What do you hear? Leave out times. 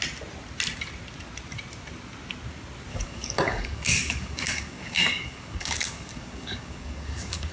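Scattered light clicks and knocks of small toy train cars being picked up, set down and pushed along a wooden train track.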